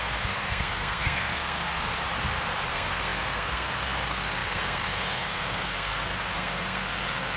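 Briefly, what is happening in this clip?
Insects calling in long grass.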